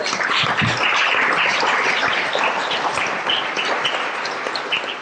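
Audience applauding: a dense patter of many hands clapping that slowly dies down toward the end.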